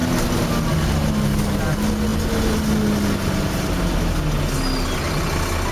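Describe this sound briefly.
Dennis Trident 2 double-decker bus with Alexander ALX400 body, heard from a passenger seat inside: the engine and driveline running under way, with a deep hum throughout.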